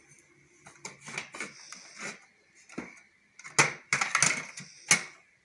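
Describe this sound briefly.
Screwdriver and plastic parts clicking and scraping as the gear is pried off a disassembled Epson inkjet printer's mechanism: irregular sharp clicks.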